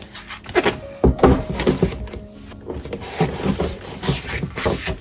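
Pages of a thick photo book being turned and handled, with paper rustling throughout and a loud thump about one and a half seconds in as the book is moved.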